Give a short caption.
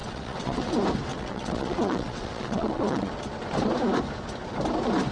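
Rain on a vehicle.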